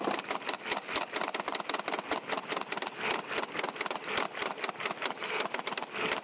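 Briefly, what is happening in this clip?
A tank's engine running with a high whine.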